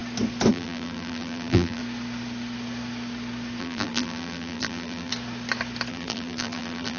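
Small knocks and clicks of a sauce bottle and a plastic measuring cup being handled while sweet chili sauce is measured and poured, with one heavier knock about one and a half seconds in, over a steady low hum.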